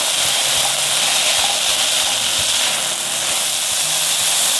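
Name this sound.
frying food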